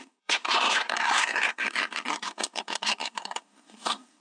Sound effects > Objects / House appliances
Open a Fish Can recorded with my Shure SM 7B.